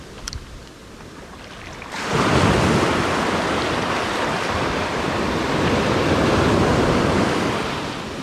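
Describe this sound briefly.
Small surf breaking and washing up a sand beach, swelling loud and falling away in three long surges, with some wind on the microphone.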